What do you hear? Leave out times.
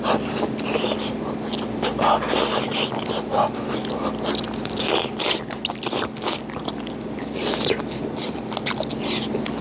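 Close-up mouth sounds of a person eating ramen with webfoot octopus: chewing, smacking and slurping, with many short wet clicks.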